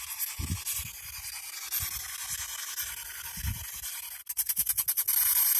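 P-SB7 spirit box sweeping through radio stations: a steady hiss of white-noise static, with a quick run of about ten clicks a second for half a second or so about four and a half seconds in. Dull low thumps come and go under the hiss.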